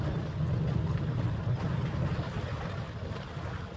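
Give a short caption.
Wind buffeting the microphone.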